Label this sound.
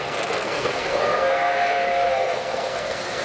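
model train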